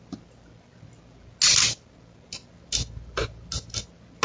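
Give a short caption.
Small screwdriver and plastic laptop bottom cover being handled as the cover's screws are driven back in: a string of sharp clicks and short scrapes.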